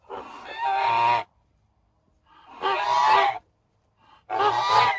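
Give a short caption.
A goose honking.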